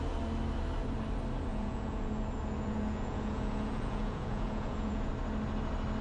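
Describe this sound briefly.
Cummins X15 inline-six diesel of a Kenworth T800 dump truck pulling on the road, heard from inside the cab along with road noise.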